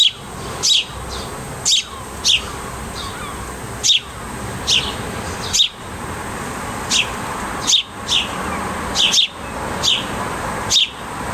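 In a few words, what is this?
house sparrow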